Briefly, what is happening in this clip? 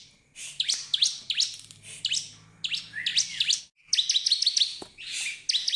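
Bar-winged prinia (ciblek) calling.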